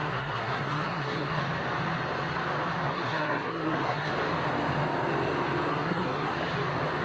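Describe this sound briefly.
A steady, even roaring noise with a low hum underneath, unchanging throughout: the soundtrack of a night street scene from a 1979 film.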